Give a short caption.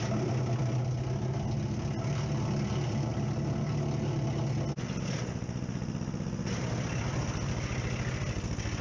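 1953 John Deere 40's two-cylinder engine running steadily under load, driving a TMG BX40S PTO wood chipper, with a few short noisy bursts of branches being chipped.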